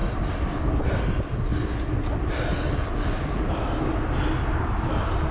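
Wind rushing over the microphone of a handlebar camera on a mountain bike riding fast on asphalt, a steady rumble. Over it, the exhausted rider's hard, rhythmic breathing, about two breaths a second.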